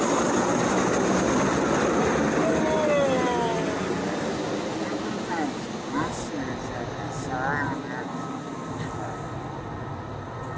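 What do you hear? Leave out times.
Helicopter flying low overhead.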